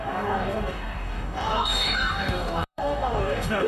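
Voices of players and spectators calling and chattering over a steady low rumble. The sound drops out for a moment about three seconds in, at an edit cut.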